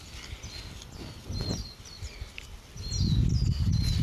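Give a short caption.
Outdoor ambience with wind buffeting the microphone and faint, repeated bird chirps in the background.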